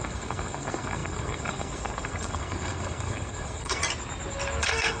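Curry simmering in a metal pan on a lit portable gas burner, a steady low bubbling hum. Two short clinks come about three and a half seconds in and just after five, the second with a brief ring.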